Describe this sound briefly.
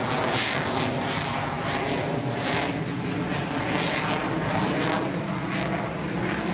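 F-22 Raptor's twin Pratt & Whitney F119 turbofans during a slow, high-angle-of-attack pass: loud jet noise that sweeps in pitch as the jet passes.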